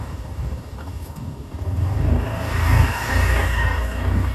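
A moving road vehicle's engine and road noise: a steady low rumble, with a louder hiss and faint whine building from about two seconds in and peaking about a second later.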